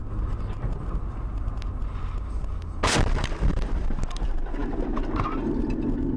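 A car windshield is struck hard by something flung from an oncoming truck and cracks: one loud crack about two and a half seconds in, then a couple of smaller knocks. Steady road noise runs underneath, heard from inside the car's cabin.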